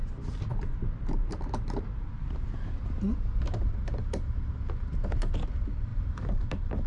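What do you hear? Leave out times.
Camper's side window fittings being worked by hand: a run of irregular clicks, knocks and a few short creaks as the pleated blind, screen and window are moved, over a steady low rumble.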